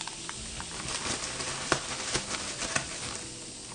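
Polystyrene foam packing peanuts dissolving in acetone in a glass bowl: a steady hiss with many scattered sharp clicks and crackles.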